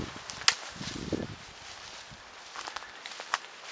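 Footsteps on rough outdoor ground, with scattered crunches and sharp clicks and a couple of heavier low thuds in the first second and a half.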